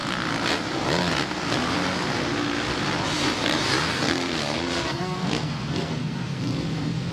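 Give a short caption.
Several motocross bikes' engines revving, their pitch rising and falling again and again as the riders work the throttle over jumps and down the hill.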